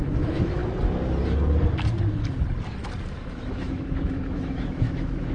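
Small fishing boat's engine running, rising in pitch and falling back between a half and two and a half seconds in, then holding steady, with a few knocks and wind buffeting the microphone.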